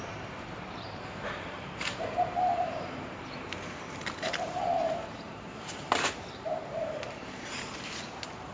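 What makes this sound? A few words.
dove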